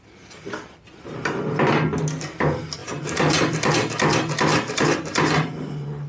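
Snowblower discharge chute and deflector being swung and tilted by hand: a run of quick knocks and scrapes from the chute's swivel and the deflector hinge, which the owner puts down to paint sticking in the hinge.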